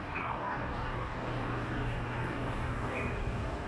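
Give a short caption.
City street traffic.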